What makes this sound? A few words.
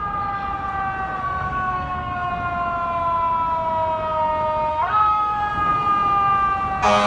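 fire engine siren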